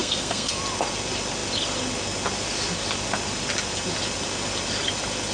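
Steady, fairly quiet background hiss of outdoor ambience, with faint scattered chirps and a few small clicks.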